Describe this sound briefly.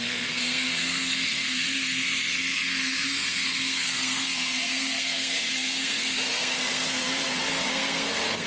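Super stock diesel pickup at full throttle, pulling a sled.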